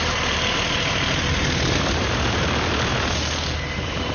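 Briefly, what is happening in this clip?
Cummins ISX inline-six diesel truck engine idling steadily on a test stand, with diesel clatter; this is a test run of a used engine out of the truck.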